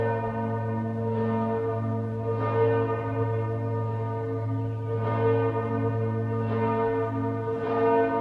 Recorded from my bedroom window at the Hotel Ochsen at 7am.
Wil, Switzerland, 20 May